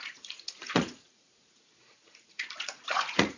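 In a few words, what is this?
goose splashing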